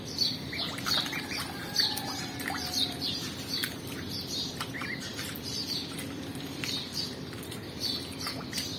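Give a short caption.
Birds chirping.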